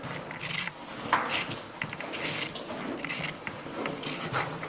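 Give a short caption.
Footsteps and small crunching, scraping sounds of someone walking across a littered carpeted floor: irregular light clicks and brief scratchy rustles, in a small echoing room.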